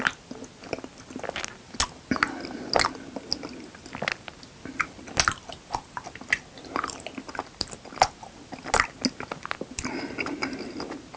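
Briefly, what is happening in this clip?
Close-miked chewing of raw honeycomb.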